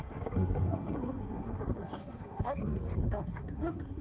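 Thunder rumbling, with a frightened dog whining in short rising and falling whimpers, several in a row near the end.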